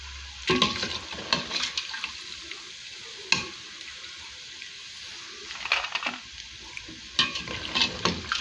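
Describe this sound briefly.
Chin chin dough pieces deep-frying in hot vegetable oil with a steady sizzle.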